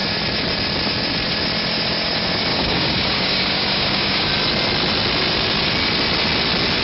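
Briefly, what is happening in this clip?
The buggy's small air-cooled engine running steadily while driving along the road.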